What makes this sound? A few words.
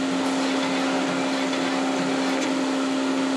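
label printer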